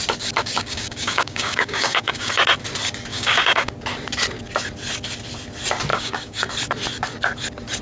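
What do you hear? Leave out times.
1200-grit sandpaper rubbed by hand over the steel edge of a small ring-shaped scorp blade cut from an old wrench, in short, irregular strokes. This is fine sanding of the cutting edge, the last sharpening stage before polishing.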